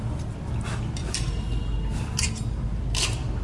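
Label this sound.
pipe scraping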